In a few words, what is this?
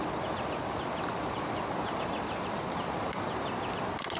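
ambience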